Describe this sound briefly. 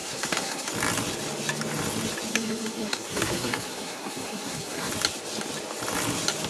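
Harley-Davidson Pan America's roller drive chain clicking and rattling steadily over the sprockets as the rear wheel turns, with a terry cloth towel rubbing along the links to wipe off kerosene and dirt.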